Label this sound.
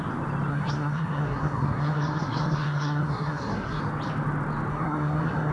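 bird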